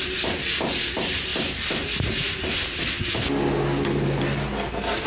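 Power drill grinding in the background, a continuous harsh noise that pulses about three times a second, then settles into a steadier, lower hum about three and a half seconds in. A single sharp tap about two seconds in.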